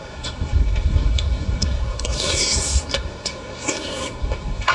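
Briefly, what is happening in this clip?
Someone eating a bowl of ramen with rice: scattered light clicks and taps of utensils against the bowl.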